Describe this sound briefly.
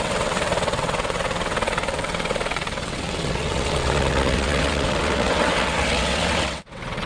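Helicopter running steadily and loud, with the rapid, even beat of its rotor blades.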